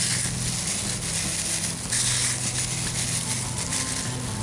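A steady low electrical hum with two faint, brief rustles, one near the start and one about two seconds in.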